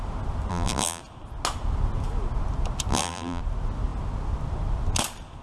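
Daisy Powerline 426 CO2 BB pistol firing three sharp shots about two seconds apart, with fainter ticks between them.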